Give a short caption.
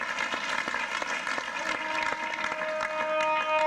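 Audience applauding.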